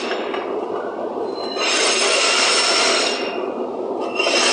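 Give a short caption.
Freight train of hopper wagons rolling past.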